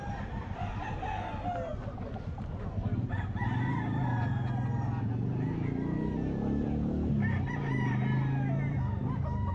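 Several gamefowl roosters crowing and clucking, call after call overlapping. A steady low drone joins about two and a half seconds in and fades near the end.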